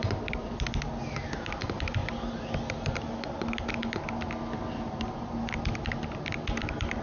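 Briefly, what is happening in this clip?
Fast typing on a Feker IK65 gasket-mount 65% mechanical keyboard with lubed Marble White switches meant to be quiet, over sound-dampening foam: quick runs of keystroke clacks.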